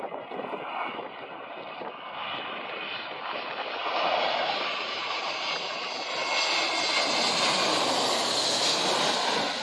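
Twin-engine jet airliner on final approach with its landing gear down, passing low overhead. The jet engine noise swells to its loudest a little past the middle, with a high whine over it, then fades as the plane flies away.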